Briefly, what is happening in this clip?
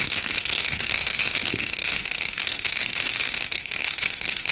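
Ground fountain firework spraying sparks: a loud, steady hiss shot through with rapid crackling that keeps going without a break.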